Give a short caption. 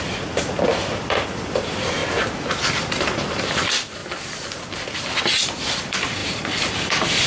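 A sheet of printer paper being folded and creased by hand into a paper plane: irregular short crackles, taps and rustles.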